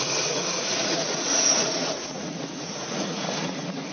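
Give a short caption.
ÖBB Railjet passenger train coming out of a tunnel and passing close by.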